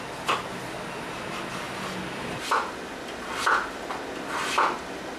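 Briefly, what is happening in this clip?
Kitchen knife cutting through raw squash and knocking on a wooden cutting board: single chops at uneven intervals, about nine in all.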